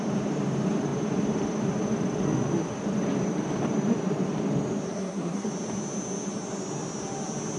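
A swarm of wild honeybees buzzing densely and steadily around their comb as it is being cut, with a thin, high, steady insect whine that grows stronger in the second half.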